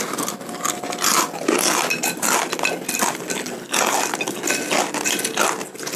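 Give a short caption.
Close-miked crunching and chewing of crispy fried macaroni snack, sharp irregular crunches coming in quick runs as mouthfuls are bitten and chewed.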